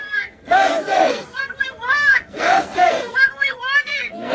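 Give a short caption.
Protest chanting in call and response: a leader calls each line through a megaphone and the crowd shouts it back.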